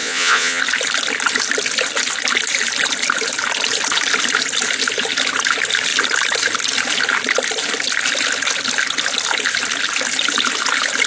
River Flow Loop
ambient, babbling, bubbling, flowing, meditative, relaxation, relaxing, river, splash, stream, trickle, trickling